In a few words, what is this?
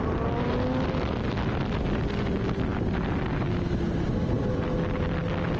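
motorcycle engine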